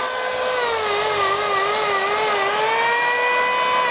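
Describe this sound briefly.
J.C.K. (J.C. Kawasaki) 8210 electric hand planer's motor and cutter drum running without load, a steady high whine.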